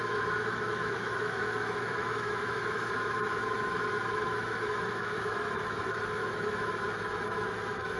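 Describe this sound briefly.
Cummins 6BTA six-cylinder turbo diesel of a 1988 Franklin 170 cable skidder running at a steady throttle, heard from inside the open, screened cab.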